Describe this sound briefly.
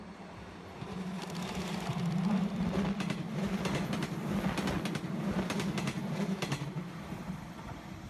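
A West Japan Railway 115 series four-car electric train passing close by. Its rumble swells as it approaches.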